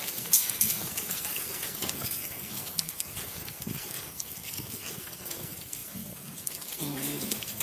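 Sheep bleating faintly here and there, with one clearer bleat a little past six and a half seconds in. A sharp knock about half a second in is the loudest sound.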